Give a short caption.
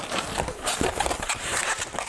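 Latex twisting balloons being handled and twisted, the rubber rubbing against itself and against hands in a continuous scratchy, squeaky texture, with a few brief pauses.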